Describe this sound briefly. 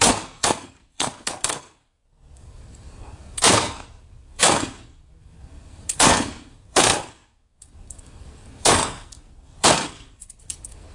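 Revolver shots from several shooters firing at will.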